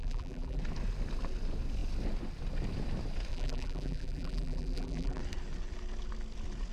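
Wind rushing over the microphone of a mountain bike's action camera as the bike rolls downhill, with tyre noise and scattered clicks and rattles from the bike over rough gravel and grass.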